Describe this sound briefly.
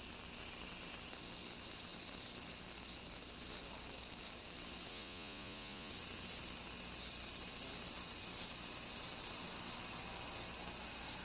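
Cicadas singing in a steady, high-pitched, unbroken drone, with no pulsing.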